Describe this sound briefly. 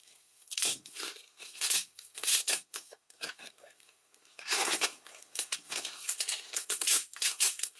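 Red sheathing tape being pulled off the roll and torn, with plastic vapour-barrier sheeting crinkling under the hands, in a string of short noisy bursts with brief pauses.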